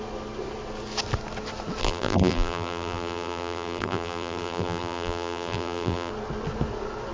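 A steady low buzzing hum, with a few sharp clicks and one loud knock about two seconds in, then faint ticks.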